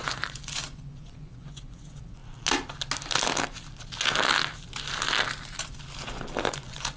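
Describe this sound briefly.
Crumbly white powder chunks being crushed and squeezed in the hands: a run of irregular crunches and crumbling.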